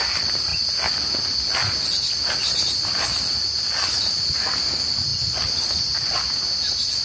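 A steady high-pitched chorus of crickets, faint but unbroken. Soft, regular footsteps come a little under one a second.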